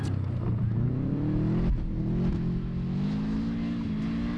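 Subaru Impreza's flat-four boxer engine revving hard while the car drifts on loose dirt with its wheels spinning. The engine note rises and falls, with a short break about two seconds in.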